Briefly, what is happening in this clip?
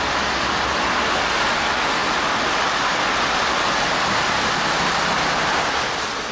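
Railway track-field ambience.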